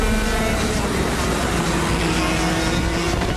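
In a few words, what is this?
go-kart engine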